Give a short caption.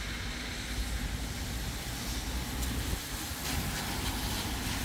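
Road traffic on a rain-soaked street: several vehicles pass, each a rising and fading hiss of tyres on wet asphalt, over a steady low engine rumble and falling rain.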